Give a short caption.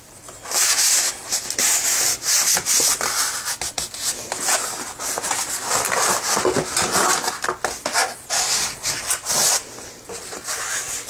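Hands rubbing and creasing a large sheet of heavyweight gessoed watercolour paper, the stiff sheet rustling irregularly as it is pressed, lifted and flexed.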